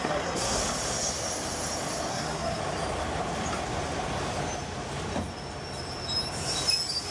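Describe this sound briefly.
Auckland diesel multiple-unit passenger train rolling in alongside the platform, its carriages passing close by with a steady heavy rumble.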